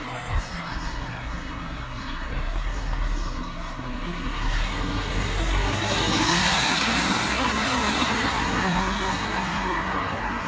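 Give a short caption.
Street traffic: motor vehicles running with a low engine rumble.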